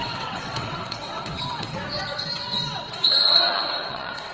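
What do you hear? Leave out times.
Basketball game sounds in a large gym: indistinct players' and spectators' voices.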